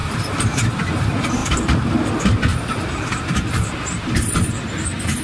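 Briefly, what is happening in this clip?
Small open tourist train running, its carriage rattling with many short knocks and squeaks over a steady low rumble.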